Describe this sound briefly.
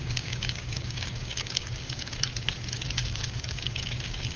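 Falling snow pattering: a dense, steady crackle of fine ticks, with a faint low hum underneath.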